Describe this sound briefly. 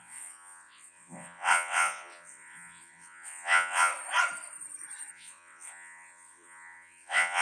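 Animal calls in about eight short bouts, spread irregularly, over a faint steady high-pitched whine.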